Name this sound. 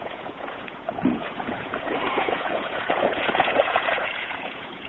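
water splashing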